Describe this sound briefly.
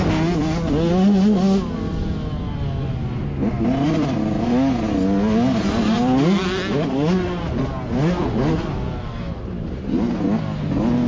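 Yamaha YZ125's two-stroke single-cylinder engine ridden hard round a motocross track, its revs climbing and dropping again and again, heard close from the rider's helmet.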